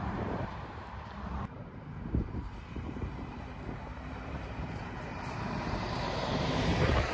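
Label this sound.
truck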